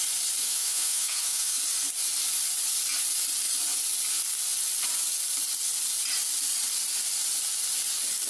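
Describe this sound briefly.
Chopped onion and tomato sizzling in hot oil in a kadai as they sauté soft, with a steel spatula stirring and scraping against the pan now and then.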